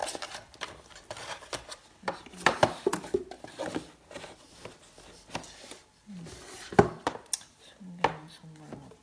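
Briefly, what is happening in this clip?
Hands handling an empty rigid cardboard gift box and its insert on a table: an irregular string of knocks, taps and scrapes.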